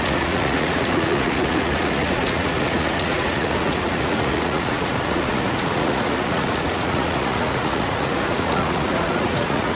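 Heavy rain pouring down onto a paved plaza: a steady hiss with many sharp individual drop ticks.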